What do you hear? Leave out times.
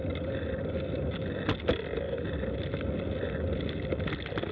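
A vehicle moving at a steady speed along a paved road, its motor holding one even pitch under road noise.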